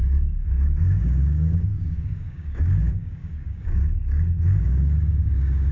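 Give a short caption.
Old diesel V8 truck engine running.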